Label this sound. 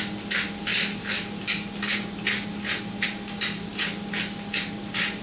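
pepper mill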